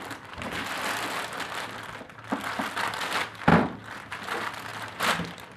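Clear plastic wrapping crinkling and rustling as it is pulled off a projector, with two louder, sharper rustles later on.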